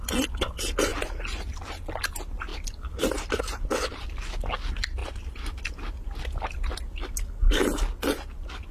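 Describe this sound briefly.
A metal spoon scraping and scooping the flesh out of a halved watermelon, mixed with bites and chewing of the watermelon: a run of irregular short crunches and scrapes.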